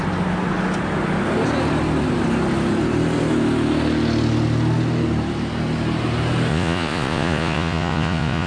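A motor vehicle engine running close by, a steady low hum that shifts in pitch a couple of times, over street traffic noise.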